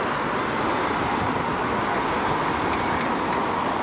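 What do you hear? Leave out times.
Race team cars driving past in a steady line, engines running and horns tooting, over continuous road and crowd noise.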